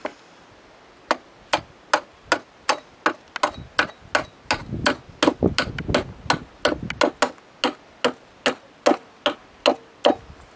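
Steady rhythmic knocking from a hand tool striking over and over, about two and a half sharp knocks a second, starting about a second in and stopping shortly before the end.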